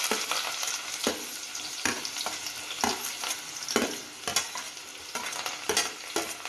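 Chopped onions sizzling in hot oil in a steel pot, with a metal spoon scraping and clinking against a steel plate and the pot as they are tipped in and stirred. The sizzle is loudest as the onions go in and eases off.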